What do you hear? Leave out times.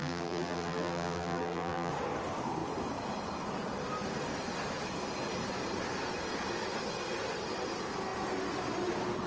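Three GE diesel locomotives at the rear of a freight train passing close by on a curve: a steady run of engine drone and wheel-on-rail noise, with some wheel squeal.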